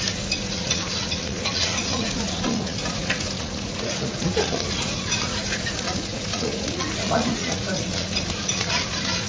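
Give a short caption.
Food sizzling on a teppanyaki iron griddle, with metal spatulas scraping, stirring and tapping against the hot plate in many short clicks.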